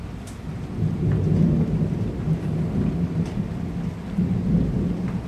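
Thunder rumbling low, swelling about half a second in and rolling on in uneven waves, over steady rain.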